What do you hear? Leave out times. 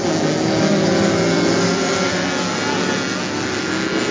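Several off-road motorcycle engines racing on sand, revving up and down, with their pitch rising and falling as the bikes accelerate and pass.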